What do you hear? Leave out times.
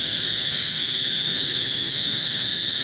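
Steady high-pitched insect drone, an unbroken buzzing chorus that holds level throughout.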